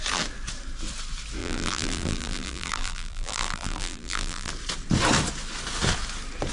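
Thin plastic masking film crinkling and rustling as hands pull and fold it over a car bumper, in an irregular run of rustles with a few louder crinkles.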